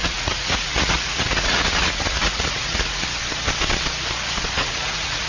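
Soundtrack noise of an old film: steady hiss with scattered crackles and a low hum.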